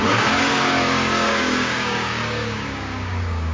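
2013 Ford F-150 SVT Raptor's 6.2-litre V8 revved up sharply about half a second in, then the revs fall slowly back toward idle.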